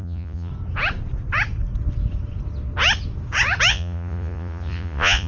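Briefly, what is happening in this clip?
Magpies calling, a long run of short, sharp chattering calls, many in quick succession throughout.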